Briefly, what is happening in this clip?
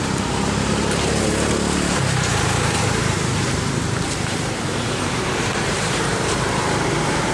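A motor vehicle passing on a road.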